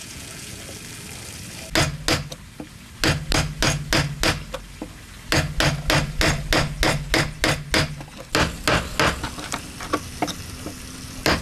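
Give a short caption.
Wooden mallet striking a wood chisel, chopping out a slot in a timber beam.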